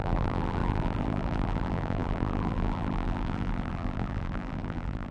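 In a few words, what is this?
traffic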